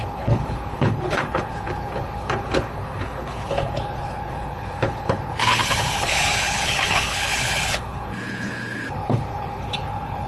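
Clicks and knocks of screws and metal case parts being handled while a NAS enclosure is taken apart, with a cordless drill-driver running for about two seconds some five seconds in.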